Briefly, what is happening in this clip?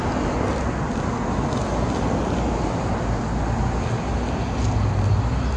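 Tram running along the track: a steady low rumble of wheels and running gear.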